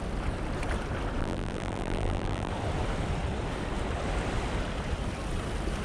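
Steady rush of surf and flood-swollen river water along a stone jetty, with a low rumble of wind on the microphone.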